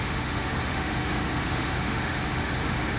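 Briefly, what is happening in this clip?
Steady engine drone.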